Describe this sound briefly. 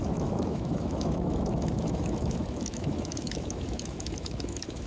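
Heavy rain with pea-size hail pattering on the ground, with many small sharp ticks.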